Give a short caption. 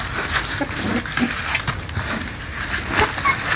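Corgi puppies play-fighting: short yelps and whines.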